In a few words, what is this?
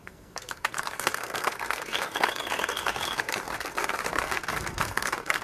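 crowd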